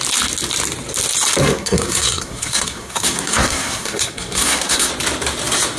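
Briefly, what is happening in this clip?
Pokémon card booster pack wrapper crinkling and rustling as it is torn open by hand, in uneven handling with a few sharper, louder crackles.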